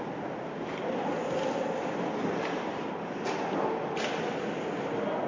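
Game play in a sports venue: a steady noisy rumble with four sharp cracks, the loudest about three and four seconds in.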